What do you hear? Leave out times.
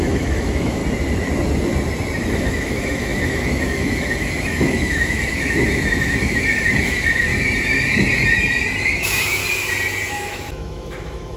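Merseyrail Class 507 electric multiple unit pulling into the platform, its running rumble carrying a steady high-pitched squeal that grows louder as it slows.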